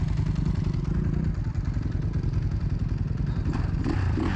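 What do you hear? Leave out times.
Enduro dirt bike engine running steadily at a low, even speed.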